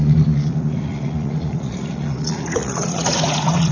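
Water lapping and trickling against the hull of a canoe under way, growing busier about halfway through, over a steady low hum.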